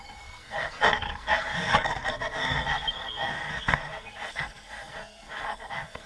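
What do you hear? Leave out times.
Wind buffeting the microphone of a camera hung from a kite, in irregular gusts with a low rumble.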